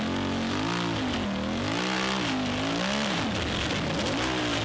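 Side-by-side UTV engine revved hard in repeated bursts while climbing a steep rock ledge, its pitch rising and falling several times.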